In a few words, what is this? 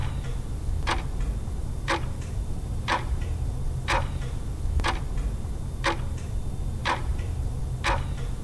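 clock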